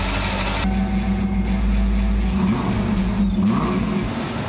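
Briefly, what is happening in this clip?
Ford SN95 Mustang engine running and revving.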